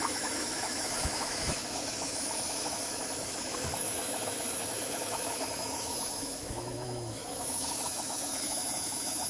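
Electric fuel pump switched on suddenly at the start, then running steadily as kerosene rushes through the hoses, bubbles in the bucket and pours from a venturi jet pump's outlet hose into a plastic gallon jug.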